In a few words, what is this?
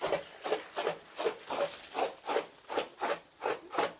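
fodder chopper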